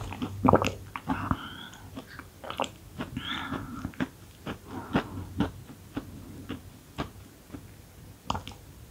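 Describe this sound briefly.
Close-miked chewing of a mouthful of edible chalk: a steady run of small dry crunches and mouth clicks, with a few louder crunches.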